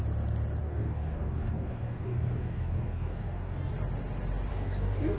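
Steady engine and road rumble of a passenger van driving, heard inside its cabin.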